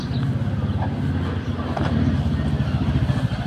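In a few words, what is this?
vehicle engine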